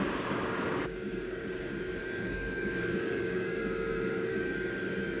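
Steady mechanical hum with faint fixed tones, after a hiss that cuts off about a second in.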